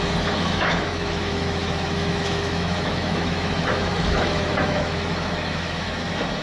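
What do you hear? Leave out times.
Hitachi hydraulic excavator's diesel engine running steadily under load while it digs and swings, with a hydraulic whine that shifts in pitch as the boom and arm move. There are several short sharp knocks from the working machine.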